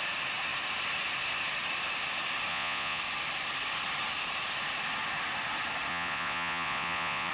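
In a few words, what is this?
jet engine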